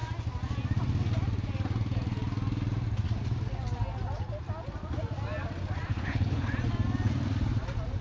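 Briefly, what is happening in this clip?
Crowded market alley: many people talking at once, over a motorbike engine running at low speed close by, its hum swelling several times as it edges through the crowd.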